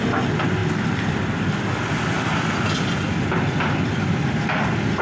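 Motor-driven peanut roasting machine running steadily, with a few light clicks and knocks of peanuts and a large iron pan being handled.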